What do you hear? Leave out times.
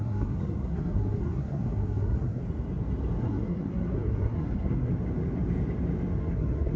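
Airliner cabin noise in flight aboard an Airbus A330-300.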